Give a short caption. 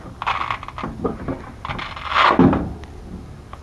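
A phone being pressed and worked onto a Velcro patch on a bicycle frame: a run of short scratchy rustles and scrapes.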